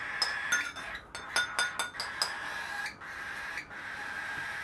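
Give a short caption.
Baby cockatiels giving steady raspy begging calls, the hunger calls of chicks waiting to be hand-fed.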